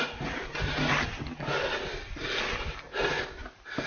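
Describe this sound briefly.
A man breathing hard in quick, repeated breaths, the effort of crawling on his knees through a low tunnel.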